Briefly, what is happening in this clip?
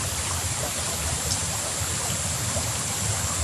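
Small stream flowing past, a steady rush of water.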